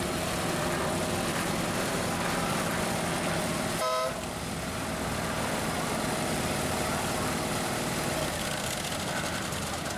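Ride-on miniature diesel-outline locomotive running past with a steady motor hum, and one short horn toot about three and a half seconds in.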